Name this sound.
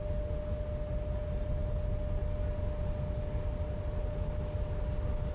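train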